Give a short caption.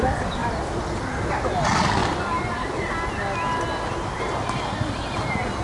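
Horse's hooves on a soft sand dressage arena as it canters and trots.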